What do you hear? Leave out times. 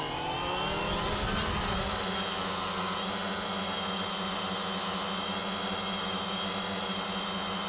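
DJI quadcopter's electric motors and propellers whining, heard from the GoPro mounted on the drone. The pitch rises as it lifts off.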